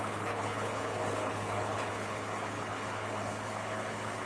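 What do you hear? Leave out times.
Bobcat 751 skid steer loader's diesel engine running steadily at working speed while the machine dumps and pushes dirt with its bucket.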